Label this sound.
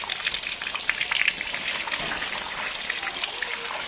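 running water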